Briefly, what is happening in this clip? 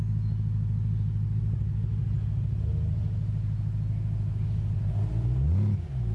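A performance car engine idling steadily and revved in short blips.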